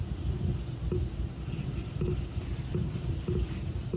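Newborn kittens suckling at their mother cat's teats, making soft, faint smacking clicks about five times, roughly one every second or less.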